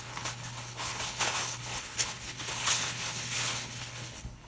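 Thin plastic packaging crinkling and crackling in irregular bursts as it is pulled open by hand to free silicone mini mitts, dying down near the end.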